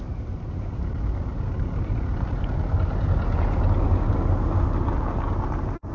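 A car driving past, its engine and tyre noise building over a few seconds and then easing slightly, over a low rumble; the sound cuts out for an instant near the end.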